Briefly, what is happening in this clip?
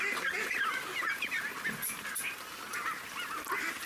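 A flock of young ducklings calling continuously: many short, overlapping high peeps, with a few lower calls beneath.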